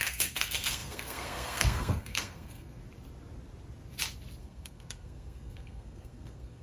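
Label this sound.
handling noise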